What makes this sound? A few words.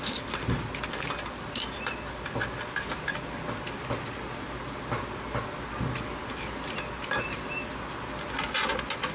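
bow saw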